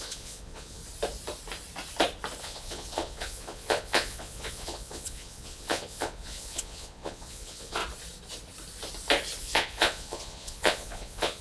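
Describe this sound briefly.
Small clicks and rattles of the Sony DSC-QX10 lens unit and its plastic parts being handled during disassembly. They come irregularly.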